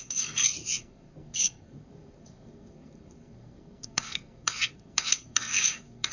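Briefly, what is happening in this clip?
Metal spoon scraping chunky peanut butter against a stainless steel mixing bowl in short strokes.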